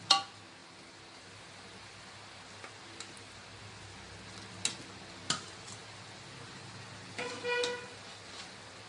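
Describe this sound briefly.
A spoon clinking and scraping against a metal cooking pot in a few scattered strikes while chicken gravy is spread over a layer of rice.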